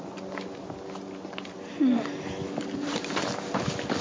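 Hiking footsteps scuffing and crunching on gritty sandstone during a descent, with a few sharper steps near the end over a faint steady hum.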